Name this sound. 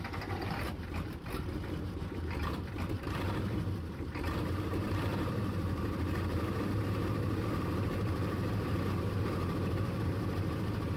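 diesel engine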